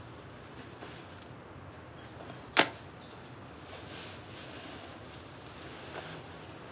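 Cotton cloth ripped once, sharp and brief, about two and a half seconds in, torn with the teeth. Softer rustling of cloth follows.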